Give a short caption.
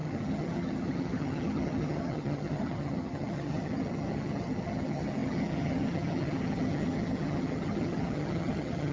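Steady rumbling roar of wind buffeting the microphone, mixed with the wash of surf breaking on a rocky shore.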